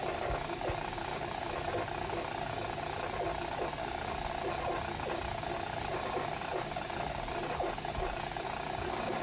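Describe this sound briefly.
High-voltage and radio-frequency lab apparatus powering up and running: a steady electrical buzz and hiss with several high, steady whines and scattered crackles, starting abruptly.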